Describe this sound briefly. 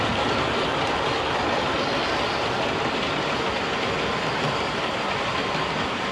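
H0-scale model trains running on the layout's track. It is purely mechanical wheel-and-motor running noise, since the locomotive has no sound module.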